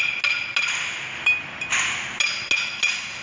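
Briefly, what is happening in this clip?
Hammer striking metal on a rotovator's side drive, each blow ringing with a bright metallic note.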